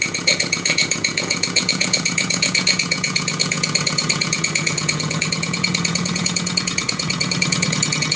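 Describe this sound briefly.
Mamod SR1A toy steam engine: its steam whistle gives several short toots, showing the boiler is under pressure.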